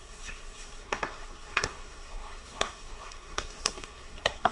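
A spoon stirring yogurt and mayonnaise in a glass mixing bowl, clinking against the glass in a series of irregular clicks.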